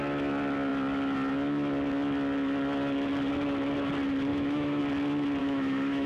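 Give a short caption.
ASP FS-30 four-stroke model glow engine, converted to control line with a fixed venturi and turning a 10x6 propeller, starting up with an electric starter. A few clicks come first.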